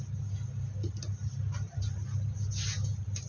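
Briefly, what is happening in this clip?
Light clicks and knocks of chopped ingredients being dropped by hand into a plastic blender jug.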